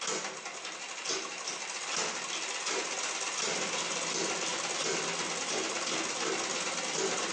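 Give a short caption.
Sewing machine stitching a seam in cloth.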